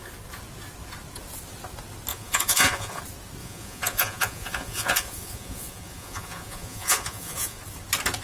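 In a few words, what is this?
spray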